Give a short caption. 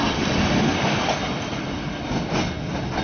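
Passenger coaches of a departing express train rolling past on the track, wheels clicking over rail joints with some high squeals.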